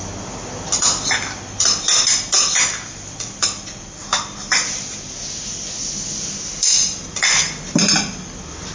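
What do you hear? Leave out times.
A plastic spoon knocking and scraping against bowls as chopped fruit is stirred and small bowls are emptied and set down on the table: irregular sharp clinks, some in quick clusters.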